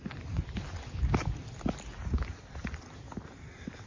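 Footsteps of a person walking on a concrete sidewalk, about two steps a second.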